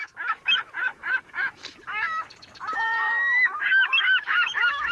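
Honking bird calls: a quick run of about three calls a second, then a long held call and a busier stretch of calling. A low steady hum comes in near the end.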